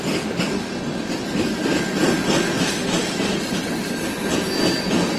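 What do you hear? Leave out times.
Freight cars of a long mixed train rolling past, steel wheels rumbling steadily and clicking over the rail joints.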